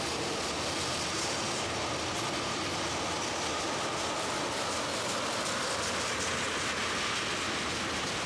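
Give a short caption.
Norfolk Southern ethanol tank train's cars rolling past: a loud, steady rumble and clatter of steel wheels on the rails, with clickety-clack over the rail joints.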